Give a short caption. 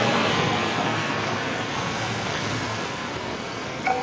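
Electric freight locomotive passing close at speed.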